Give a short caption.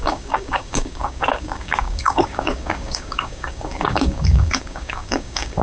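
Chewing of chewy cream-filled rice cake (cream tteok): an irregular, dense run of mouth clicks and smacks.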